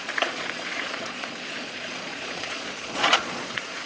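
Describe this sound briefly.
Mountain bike rolling over a dirt trail: a steady rush of tyre noise with frequent sharp rattles and knocks from the bike as it goes over bumps and rocks.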